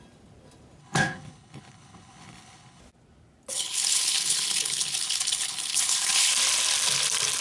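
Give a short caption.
Sliced, marinated flank steak sizzling in hot vegetable oil in a cast-iron pot.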